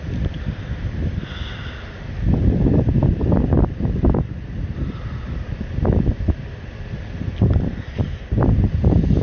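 Wind buffeting a phone's microphone: irregular gusts of low rumbling that come and go, strongest from about two and a half seconds in.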